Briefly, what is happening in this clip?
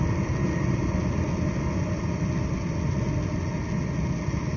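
Vervaet Q616 self-propelled sugar beet harvester running in the field: a steady low engine and machinery noise that fades slightly as the machine moves away.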